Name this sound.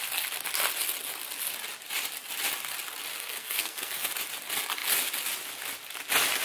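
plastic bag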